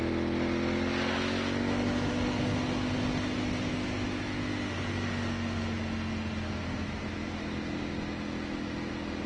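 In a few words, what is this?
motorcycle engine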